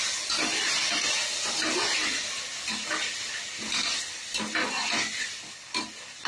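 Green peas sizzling as they fry in hot oil in an aluminium pressure cooker, stirred with a metal spatula. The sizzle is loudest at first and slowly dies down, and in the second half the spatula scrapes and knocks against the pot several times.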